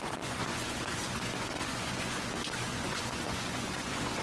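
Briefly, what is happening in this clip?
Steady rain falling, with many sharp drops striking close by.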